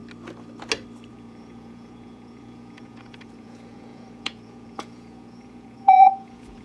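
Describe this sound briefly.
Optoma WU515 DLP projector being powered up.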